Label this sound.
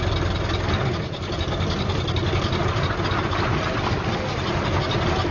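car engine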